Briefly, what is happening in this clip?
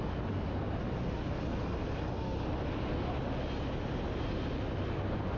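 Honda Hornet 2.0 motorcycle's single-cylinder engine running steadily while riding at road speed, with wind and road noise on the microphone.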